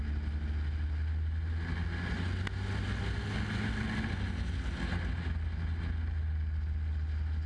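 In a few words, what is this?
race truck engine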